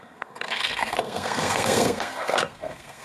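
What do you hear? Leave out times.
Skateboard wheels rolling over asphalt, growing louder as the board comes close, with a few sharp clacks of the board.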